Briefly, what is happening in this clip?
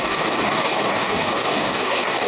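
Chinese-built QJ-class 2-10-2 steam locomotive working under power, its exhaust and steam hiss making a steady, loud noise.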